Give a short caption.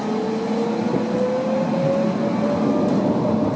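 Tram heard from inside the car: its electric traction motors whine, the pitch falling as it slows.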